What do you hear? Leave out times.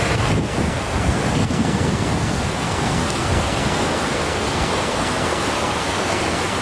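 Steady rush of the Fardagafoss waterfall and its stream cascading over rocks below.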